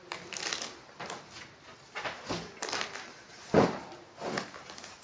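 Folded quilts and blankets being handled, rustling in short bursts, with a soft thump about three and a half seconds in as one is set down on a stack of bedding.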